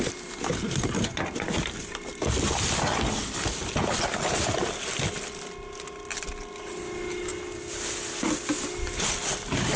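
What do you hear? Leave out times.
Plastic bags and bubble wrap crinkling and rustling as gloved hands dig through a dumpster, with irregular knocks of items shifting.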